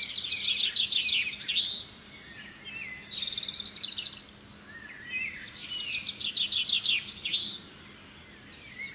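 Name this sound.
house sparrow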